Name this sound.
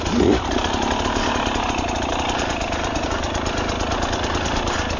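dirt bike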